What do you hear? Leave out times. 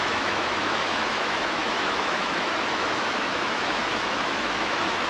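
Steady rushing of a fast-flowing river.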